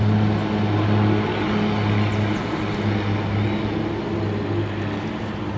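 Twin-engine propeller airplane's engines running at takeoff power during the takeoff roll: a steady, deep drone that slowly gets quieter.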